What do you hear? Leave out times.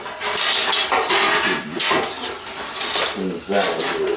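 Steel bar stock clanking and scraping on a steel welding table, broken by three bursts of wire-feed (MIG) welding.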